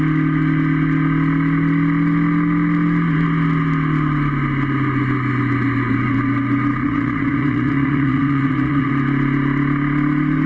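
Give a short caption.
Honda CB500F's parallel-twin engine running under way, its pitch climbing and falling smoothly as the bike speeds up and eases off.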